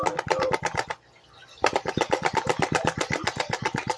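Rapid tapping with the hand on the rim of a water-filled plastic gold pan, about nine taps a second in two runs with a short pause about a second in. The tapping settles the heavy material so the gold climbs to the top of the black sands concentrate.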